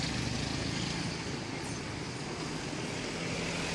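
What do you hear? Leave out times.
Road traffic passing.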